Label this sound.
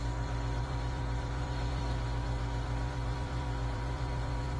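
hum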